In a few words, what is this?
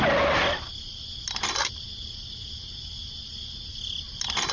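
tractor engine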